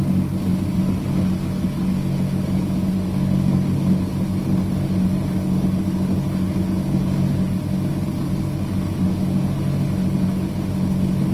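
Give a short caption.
Miele Novotronic W715 front-loading washing machine humming steadily during a rinse.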